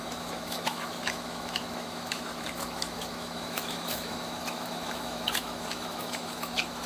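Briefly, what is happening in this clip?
Close-miked crunching and chewing of chicharong bulaklak (deep-fried pork mesentery) wrapped in lettuce, a run of many short sharp crackles. A steady hum runs underneath.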